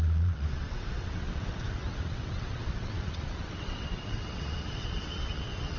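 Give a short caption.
Motors and propellers of a 210-size FPV racing quadcopter, heard from the ground. The whine slides up and down in pitch as the throttle changes. A steady low rumble runs underneath.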